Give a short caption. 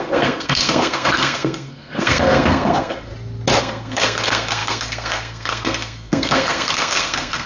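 Model-kit hull parts being handled on a workbench: irregular clicks, taps and crinkling.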